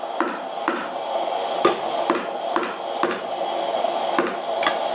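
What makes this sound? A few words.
hammer on anvil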